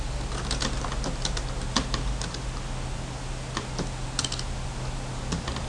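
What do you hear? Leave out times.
Computer keyboard being typed on.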